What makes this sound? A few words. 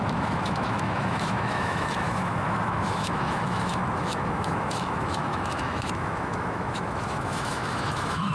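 handling noise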